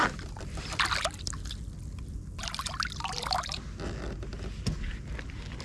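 Sea water splashing beside a kayak as a hooked snapper thrashes at the surface and is lifted out, loudest in the first half-second. Then comes water trickling and dripping off the fish, with small clicks and knocks.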